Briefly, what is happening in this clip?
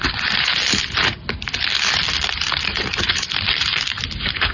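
Slime being squeezed, pressed and poked by hand, giving sticky clicks and crackles.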